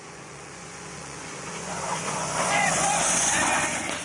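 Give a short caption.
Small motor of a motorized beer cooler running as it is ridden toward the listener, growing steadily louder.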